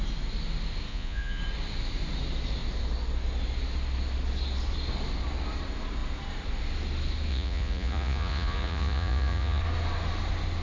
Anshuo Rd., Daren Township, Taitung County - in the morning
in the morning, Various bird tweets, traffic sound, Broadcast message sound, Chicken roar, Beside the school
Binaural recordings, Sony PCM D100+ Soundman OKM II